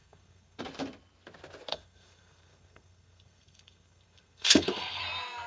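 Light plastic clicks of handling, then a sharp clack about 4.5 seconds in as a remote-controlled Beyblade spinning top lands in a plastic stadium, followed by a high whirring rattle as it spins.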